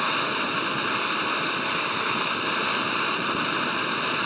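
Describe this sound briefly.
MSR Pocket Rocket gas canister stove burning under a titanium pot of water, an even, unbroken hiss of the flame. The stove is running below full output, not turned up to full.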